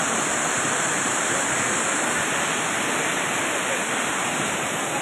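Flash-flood torrent of muddy water laden with rocks and debris, rushing in a steady, unbroken roar of water.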